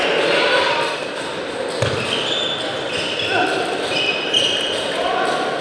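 A table tennis ball struck once with a sharp crack about two seconds in, among short high squeaks and a murmur of voices in the hall.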